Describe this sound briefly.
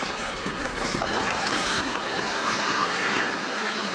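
Ice hockey play heard from a camera worn by the skating referee: a steady rush of skate blades on ice and wind on the microphone, with sharp clacks of sticks and puck.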